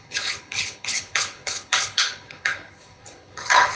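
Plastic spoon scraping and scooping flour out of a plastic bowl in about a dozen quick scraping strokes, with a louder one near the end.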